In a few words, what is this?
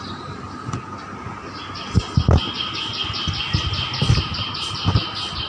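chirping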